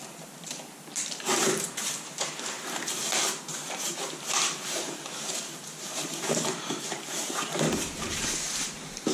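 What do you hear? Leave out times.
Aluminium foil tape being worked by hand around a plastic ventilation duct fitting: irregular crinkling and crackling with scattered sharper clicks.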